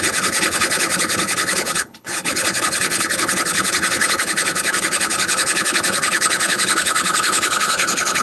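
Hacksaw cutting through an aluminium tube: a steady run of even, rasping strokes, with a short break about two seconds in and a faint ringing tone that slides lower near the end.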